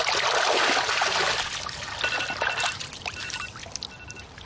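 Water splashing and streaming off a body as a person rises and climbs out of a cold-water plunge pool, loudest in the first second and a half, then dwindling to scattered drips and small splashes.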